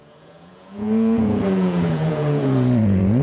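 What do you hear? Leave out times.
Zakspeed Ford Capri Turbo racing car's turbocharged engine revving at a standstill.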